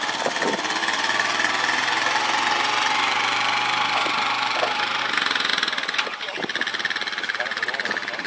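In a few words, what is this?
vehicle engine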